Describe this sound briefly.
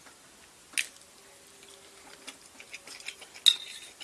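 Wooden chopsticks clicking and tapping against a ceramic serving dish while picking up food: a few separate sharp clicks.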